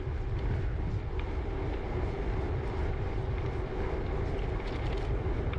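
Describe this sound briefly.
Wind rumbling on the microphone of a moving gravel bike, over a steady hum of tyres rolling on the road.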